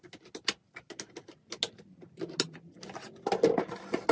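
Cardboard-and-plastic toy blaster packaging being handled: a run of light, separate clicks and taps, then louder rustling and scraping of the cardboard box from about three and a half seconds in.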